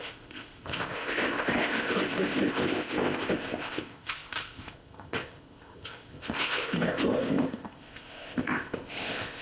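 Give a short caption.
Kitchen tap running and splashing into a stainless steel sink and a glass bowl as cherries are rinsed by hand, in loud surges.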